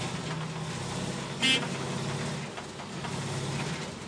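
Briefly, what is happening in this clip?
The 18 hp engine of a small custom-built mini fire truck running while driving, its note rising and falling with the throttle.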